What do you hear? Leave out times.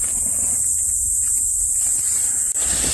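Insects chirring in a steady high chorus.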